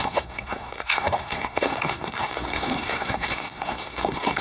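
Foil wrapper of a Pokémon TCG booster pack crinkling and tearing as it is handled and opened, a run of irregular crackles.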